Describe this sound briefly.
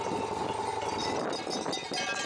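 Sheep bells on a passing flock, first a few scattered clanks.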